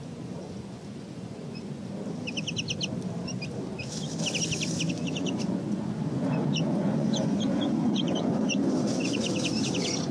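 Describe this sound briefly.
Young chicks peeping in quick, trilling runs of high notes, scattered throughout, over the scratchy rustle of dirt as they dust-bathe.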